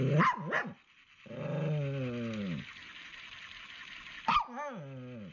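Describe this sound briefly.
Shih Tzu giving four drawn-out, whining barks, each sliding down in pitch.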